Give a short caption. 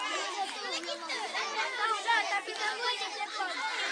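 Many children's voices shouting and chattering at once, overlapping.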